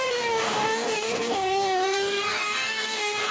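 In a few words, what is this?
rally car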